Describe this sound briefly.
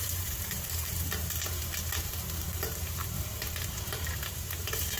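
Chopped onions frying in olive oil in a frying pan: a steady sizzle with frequent small crackles and pops.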